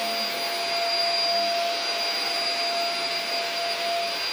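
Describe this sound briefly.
Upright vacuum cleaner running steadily as it is pushed back and forth over a rug: a constant rushing of air with a steady motor whine.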